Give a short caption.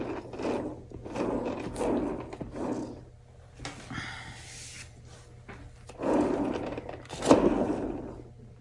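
Plastic swipe tool dragged through wet acrylic paint on a canvas.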